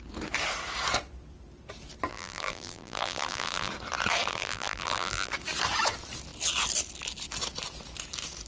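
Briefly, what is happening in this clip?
Close-up eating sounds.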